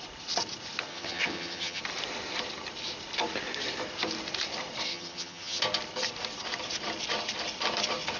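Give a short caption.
Scattered light metallic clicks and taps of a screwdriver working on a small gas engine's carburetor as it is fastened back onto the engine.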